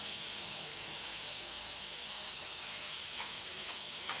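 Pork and garlic sizzling in hot oil in a wok, a steady high hiss, with a few faint clicks near the end.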